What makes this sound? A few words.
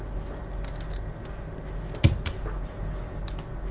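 plastic toys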